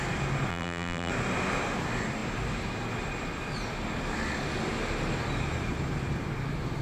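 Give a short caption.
Steady outdoor city background rumble, like distant traffic.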